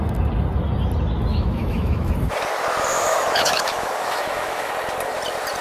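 Outdoor background noise with a low rumble, which changes abruptly about two and a half seconds in to a thinner steady hiss. A short high bird chirp sounds around the middle, followed by a few faint clicks.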